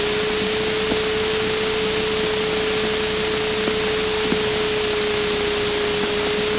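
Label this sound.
electrical whine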